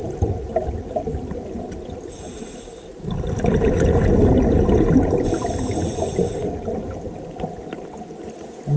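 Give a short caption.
Scuba diver breathing through a regulator underwater: short hissing inhales alternating with long rumbling, bubbling exhales.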